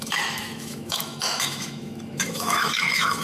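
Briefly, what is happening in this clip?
Metal spoon stirring a wet marinade of chopped onion, garlic, oil and spices in a ceramic bowl, scraping and clinking against the bowl in short, irregular strokes.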